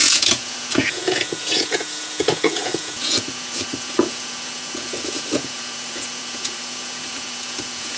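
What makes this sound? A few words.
handling noise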